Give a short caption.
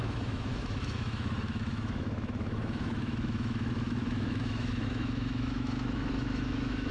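ATV engine running with an even low pulse at low revs.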